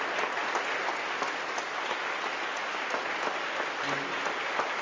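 Audience applauding steadily: many hands clapping together, a dense even patter with no break.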